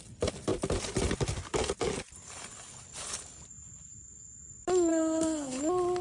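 A quick run of clicks and rustles, then, about five seconds in, a high voice held on a pitch that dips and rises.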